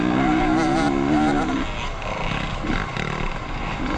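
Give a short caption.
Off-road racing motorcycle engines revving up and down over and over as the throttle is worked.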